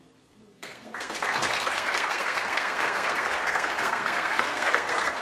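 Audience applauding: dense, loud clapping that breaks out suddenly about a second in and holds steady.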